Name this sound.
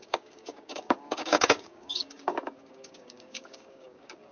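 cordless drill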